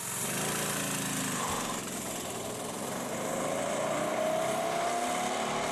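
A go-kart's small gas engine runs, cutting in abruptly just after the start. In the second half its pitch rises gradually as it speeds up.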